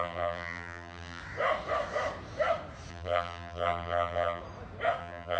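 A dog barking repeatedly at snakes, in quick runs of two or three barks about a second apart.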